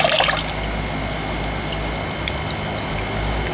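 Pump-fed water pouring from a hose fitting into a plastic filter bucket, loud and close at first. After about a second it drops to a faint, steady trickle with a few small drips.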